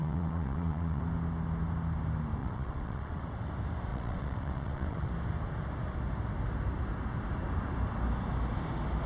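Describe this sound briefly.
Steady road-traffic noise from passing cars.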